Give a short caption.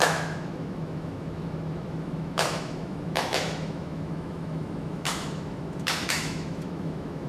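Sharp crack-like sounds, each with a quick swishing fade, about a dozen at irregular intervals over a steady low hum.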